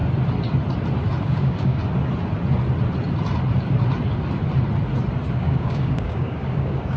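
Very heavy downpour heard from inside a house: a steady, tremendous rushing of rain with a strong low rumble.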